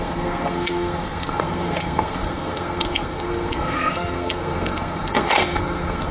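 Snow crab shell being cracked in a hand-held crab cracker: scattered small clicks and snaps, with the loudest crack about five and a half seconds in.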